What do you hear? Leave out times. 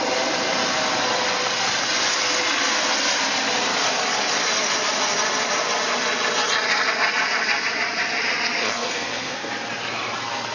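Eurocopter EC135 air-ambulance helicopter lifting off and climbing away: loud, steady rotor and turbine noise with a steady whine.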